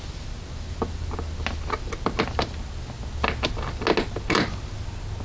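Scattered small clicks and taps at irregular spacing, a dozen or so, from handling the power cord and parts of an opened electric fence charger. The charger is not yet pulsing.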